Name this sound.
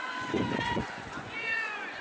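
shouting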